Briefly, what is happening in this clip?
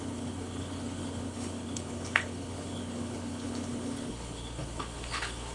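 Spice marinade paste being spread by hand onto a tilapia in a wire grill basket: a few light clicks and taps.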